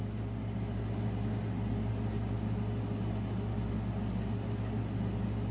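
Steady low machine hum with no other clear sound.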